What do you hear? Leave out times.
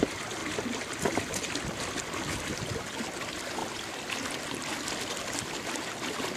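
Water lapping and trickling against the side of a small boat, a steady rippling hiss.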